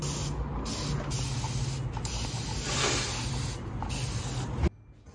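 Hand mist sprayer hissing in about four long sprays, each around a second, stopping suddenly near the end.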